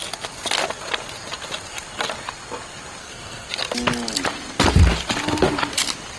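Wood campfire crackling, with many short sharp cracks and pops of burning sticks and twigs, and a couple of heavier thumps about five and six seconds in.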